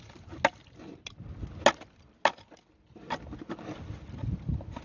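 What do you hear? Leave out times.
Repeated chopping blows from a swung hand tool, short sharp strikes.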